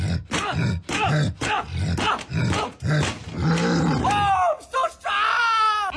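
A man grunting in a quick rhythm, about two to three grunts a second, with a smack on each as boxing-gloved punches smash watermelons. In the last second and a half a higher voice with sliding pitch takes over.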